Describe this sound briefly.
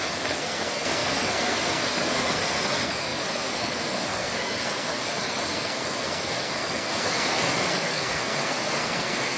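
Steady rushing hiss of a narrow waterfall falling into a plunge pool, with slight jumps in loudness a few times.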